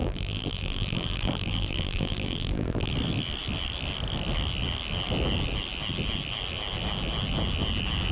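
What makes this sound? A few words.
fishing reel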